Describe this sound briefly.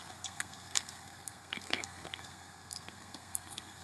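Ferret licking and chewing vitamin supplement paste from a tube.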